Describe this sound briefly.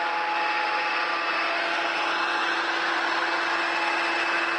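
30 hp Dresser LeRoi 30SSE rotary screw air compressor running: a loud, steady machine noise with several steady whining tones over a hiss.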